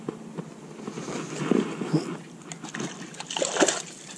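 Water splashing and lapping against rocks, with irregular small knocks and scrapes that grow louder about two seconds in and again near the end.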